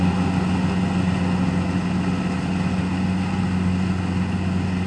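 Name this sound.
combine harvester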